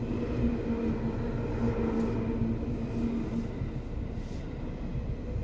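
Seibu 2000 series electric train running on the rails, heard from on board: steady rumble of wheels and running gear with a humming tone from the traction motors that fades about three and a half seconds in.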